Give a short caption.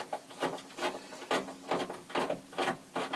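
A screwdriver backing out a ground screw from the Yamaha DX7's metal chassis.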